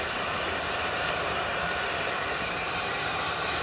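A steady, even rushing noise with nothing standing out from it.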